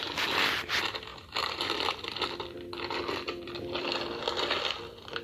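Rustling, crinkling noise in uneven surges, like a phone being handled and rubbed near its microphone, with a faint low steady tone through the middle; it stops shortly before the end.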